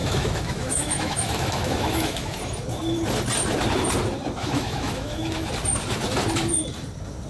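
Domestic racing pigeons cooing: short, low coos repeated several times, with scattered brief clicks.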